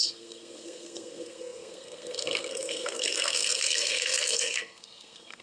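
Water running from an outdoor brass garden tap and splashing into a plastic tub. A brief hiss comes just after the start, the flow gets louder about two seconds in, and it cuts off suddenly near the end as the tap is shut.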